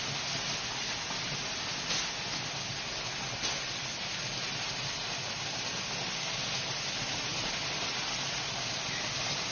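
Muddy water gushing up out of a borehole and splashing over sandbags, a steady rushing noise with a low steady hum beneath it. Two sharp knocks come about two and three and a half seconds in.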